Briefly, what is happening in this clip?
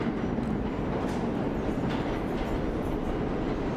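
Subway train approaching through the tunnel: a steady rumble of wheels on rail with a few clicks over the rail joints.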